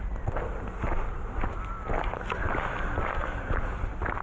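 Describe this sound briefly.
Footsteps crunching on a gravel path, irregular steps of someone walking uphill, over a low rumble of wind on the microphone.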